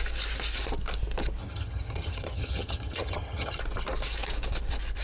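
Paper banknotes and paper cash envelopes being handled: crisp rustling with many small clicks and taps as bills are pulled out.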